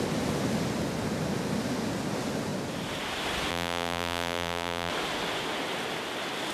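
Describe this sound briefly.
Ocean surf breaking and washing, a steady rush of waves.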